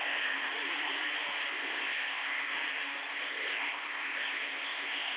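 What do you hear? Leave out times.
Dense tropical night chorus of calling frogs and insects: a steady, many-layered wall of sound with continuous high tones over a low hum and many small overlapping calls.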